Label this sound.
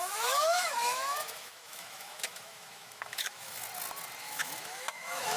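cloth rubbing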